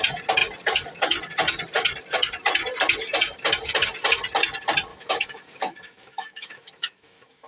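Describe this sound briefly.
Small farm tractor's engine running with an even, rapid beat of firing pulses as it drives across tilled soil.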